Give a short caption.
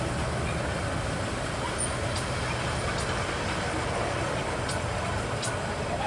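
Passenger train coaches rolling past on the track: a steady rumble of wheels on rail.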